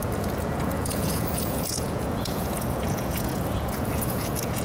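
Lime juice dripping onto chopped cilantro in a glass bowl: faint, scattered ticks over a quiet, steady room hum.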